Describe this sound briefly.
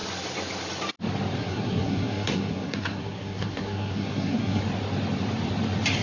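Kwetiau noodles stir-fried in a wok over a gas flame: sizzling, with a metal spatula scraping and knocking against the wok.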